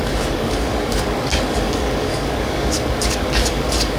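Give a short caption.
A tarot deck being shuffled by hand: a run of short, irregular card flicks and slides.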